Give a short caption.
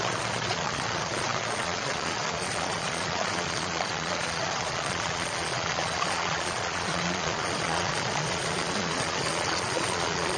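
Stream water rushing steadily over rocks below a culvert outflow, with a single sharp click late on.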